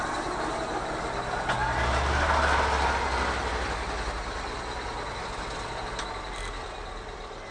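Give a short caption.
Horizontal metal-cutting band saw driven by a 95-volt DC treadmill motor, running through a long cut in metal.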